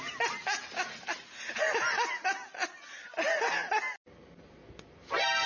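A person laughing in quick repeated bursts, cut off abruptly about four seconds in; near the end comes one short pitched sound.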